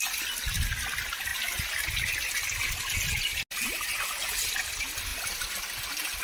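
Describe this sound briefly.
Water trickling and splashing over rocks, starting after a short silence.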